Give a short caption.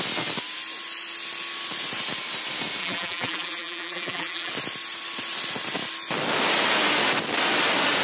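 Angle grinder with an abrasive disc running at speed and grinding rust off a steel claw hammer head: a steady high whine over a grinding hiss.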